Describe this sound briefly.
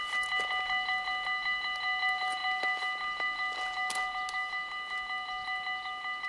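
Level-crossing warning bell ringing in rapid, even pulses as the barrier arms come down, with a few sharp clicks.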